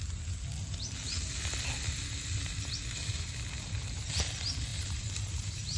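Pork and a pig's head sizzling on a wire grill over a charcoal fire, an even hiss broken by scattered sharp crackles and pops as sauce is brushed onto the hot meat. A steady low rumble runs underneath.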